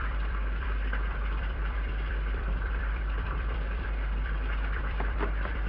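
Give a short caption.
Steady low electrical hum and hiss from a security camera's microphone.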